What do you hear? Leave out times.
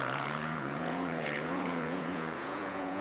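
Motocross motorcycle engines racing on a dirt track, revving up and down again and again as the riders work the throttle through the corners and climbs.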